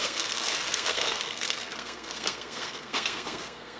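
Clear plastic packaging bag crinkling and rustling as a garment is pulled out of it and handled, loudest in the first couple of seconds and tapering off.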